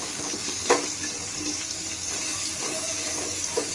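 Eggplant sticks sizzling in hot oil in a steel kadai, a steady frying hiss. There is a single sharp knock against the pan about a second in, and a few lighter clicks.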